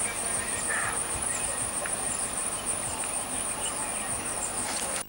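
Insects chirring in grassland: a faint, steady high-pitched trill with a fast regular pulse. It breaks off briefly near the end.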